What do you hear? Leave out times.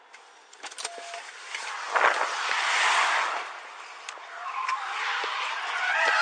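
Rushing, rustling noise on a police body-camera microphone as its wearer moves fast, broken by a few clicks and knocks.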